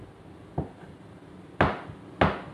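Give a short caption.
Meat cleaver chopping pork ear and face meat on a cutting board.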